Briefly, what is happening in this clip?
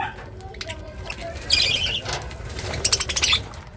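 Caged budgerigars chirping.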